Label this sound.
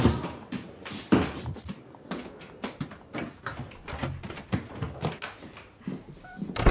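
door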